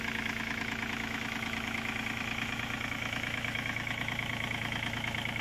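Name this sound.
excavator engine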